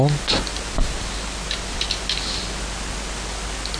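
Computer mouse clicks: two distinct clicks in the first second, the sharper one about a second in, then a few faint ticks, over a steady low hum and hiss.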